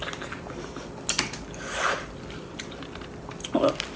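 Close-up eating sounds of boiled crab legs: chewing and scattered light clicks and cracks of shell being handled, with a sharper click near the end.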